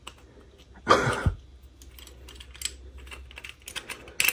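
Small faucet parts being handled in a foam-lined cardboard box: a brief louder handling noise about a second in, then light, irregular clicks and taps of metal and plastic pieces, a little busier near the end.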